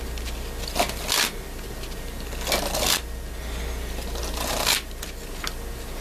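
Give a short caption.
A deck of playing cards being handled: about ten short riffles and flicks of the cards, spread out over a low steady hum.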